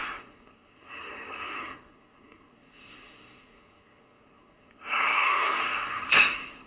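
A person breathing out in short hissy puffs close to a phone's microphone, three times, the last one longer, followed by one sharp click near the end.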